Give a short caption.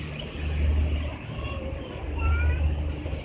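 KA Pasundan's K3 economy passenger coaches rolling slowly past while leaving the station.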